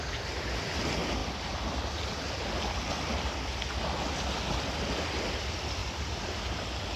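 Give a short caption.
Small waves lapping and breaking steadily on a sandy shore, with a low rumble of wind on the microphone.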